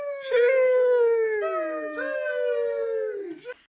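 Young kitten meowing in long, drawn-out cries, each sliding slightly down in pitch, several in quick succession and partly overlapping, cutting off just before the end.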